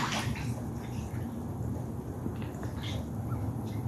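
A brief splash of pond water right at the start, then a few faint small splashes and drips, over a steady low hum.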